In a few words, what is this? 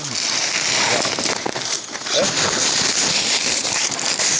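branches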